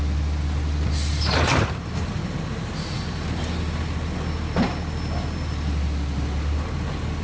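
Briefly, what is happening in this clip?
Automated side-loader garbage truck's engine running steadily, rising and falling as the hydraulic arm works the carts.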